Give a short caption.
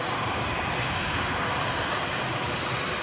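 Jet engines of a twin-engine widebody airliner running at taxi power: a steady rush of exhaust with a high whine on top, swelling a little and easing back a few times as the plane turns toward the listener.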